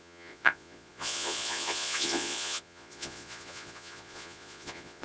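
Bathroom water tap turned on and running for about a second and a half, then shut off abruptly: rinsing the lather off the safety razor between shaving passes. A sharp click comes just before it, and light taps and ticks of the razor follow.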